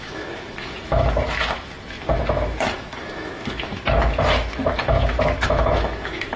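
A ladle stirring soup in an enamelled pot: several short spells of liquid swishing, with a few light clicks of the ladle against the pot.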